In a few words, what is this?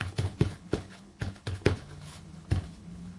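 cloth on paper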